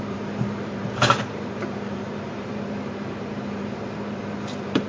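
Steady low hum with a faint hiss while a soldering iron and solder wire are brought to a wire end to tin it. There is a sharp double click about a second in and a smaller click near the end, as the tools are handled.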